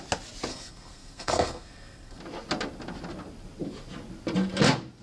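Cardboard packing box being handled and set down: scattered rustles and light knocks, with one louder thump about four and a half seconds in.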